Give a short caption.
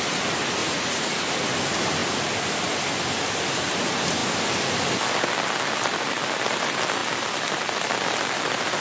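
Heavy rain falling steadily, the dense even hiss of a downpour.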